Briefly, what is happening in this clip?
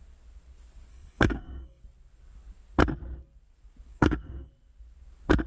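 Airsoft rifle firing single shots.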